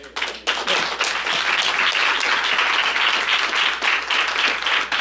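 Congregation clapping after the sermon's closing prayer. It starts about half a second in and thins out near the end.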